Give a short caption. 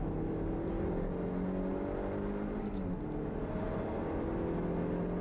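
Turbocharged Toyota MR-S's 1.8-litre four-cylinder engine at hard track pace, heard from inside the cabin: the revs climb and drop again and again through a run of gear changes, over steady road and wind noise.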